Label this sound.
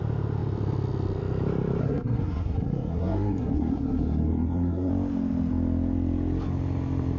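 motorcycle engine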